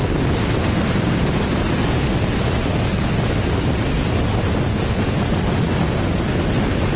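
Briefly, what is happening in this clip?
Steady rumble of a car driving at highway speed: tyre and road noise mixed with wind on the microphone, unchanging throughout.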